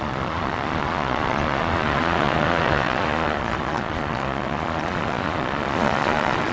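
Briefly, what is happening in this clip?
Small waves washing up and running back over a sandy shore, a steady surf hiss that swells and eases, with some wind on the microphone.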